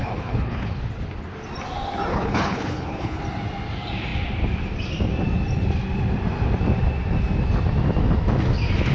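Indoor racing kart at speed, heard from on board: a loud, steady rumble of the kart running, with high tyre squeals in stretches and a couple of sharp knocks.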